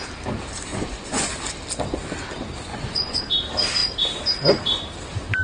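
Footsteps on dry grass, with a small bird repeating a high two-note call several times in the second half.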